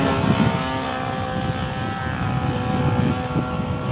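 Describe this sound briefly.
Radio-controlled model airplane flying overhead, its motor and propeller giving a steady, fairly faint hum with several overtones. Wind rumbles on the microphone in gusts underneath.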